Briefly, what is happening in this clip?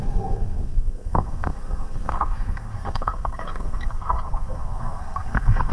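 Muffled underwater sound picked up through an action camera's waterproof housing: low rumbling and gurgling broken by many knocks and clicks of handling. Later there is a stretch of hissing water splashing as the camera moves along at the river surface.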